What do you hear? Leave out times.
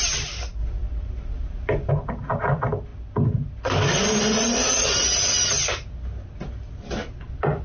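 Milwaukee M18 cordless drill/driver backing out screws.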